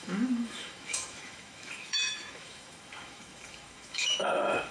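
Cutlery clinking against dishes, with one sharp ringing clink about two seconds in and a louder clatter near the end.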